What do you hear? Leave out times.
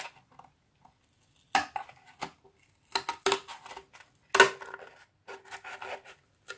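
Scissors cutting a strip of cardboard.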